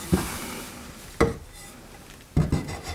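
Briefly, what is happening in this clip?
Light wooden knocks and rubbing as a timber support leg is fitted and shifted into place under a plywood baseboard: a handful of scattered knocks over quiet scraping.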